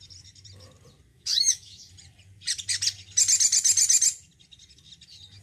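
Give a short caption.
Male olive-backed sunbird singing.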